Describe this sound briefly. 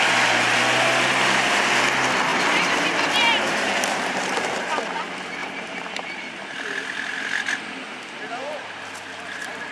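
Engine of a WWII Italian armoured car running as it drives.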